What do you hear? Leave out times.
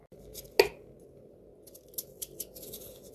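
Knife slicing a raw potato held in the hand.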